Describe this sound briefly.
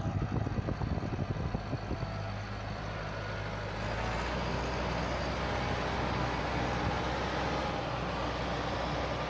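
Massey Ferguson 375 tractor's diesel engine running hard under load while pulling a loaded tipping trolley.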